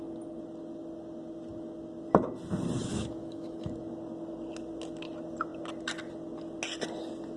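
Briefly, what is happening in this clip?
Scattered, irregular clicks and knocks of a kitchen knife and dishes being handled during food preparation, over a steady electrical hum.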